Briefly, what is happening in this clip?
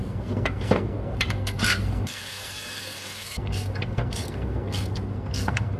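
Metal hand tools clicking, clinking and scraping against engine parts in a car's engine bay.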